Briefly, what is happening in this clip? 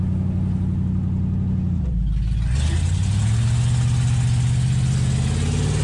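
A 1969 AMC Rebel's 290 V8 heard from inside the cabin, running at a steady note.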